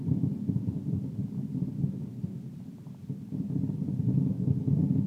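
Fireworks aerial shells bursting in rapid, overlapping succession: a continuous low, muffled rumble of booms. It eases a little around the middle and builds again toward the end.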